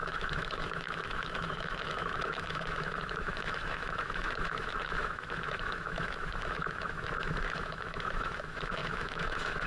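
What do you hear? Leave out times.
Steady rain, with many small drops tapping irregularly close to the microphone.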